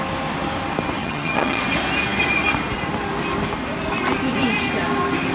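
Steady outdoor hum of vehicles and traffic around a gas station forecourt, with no single event standing out.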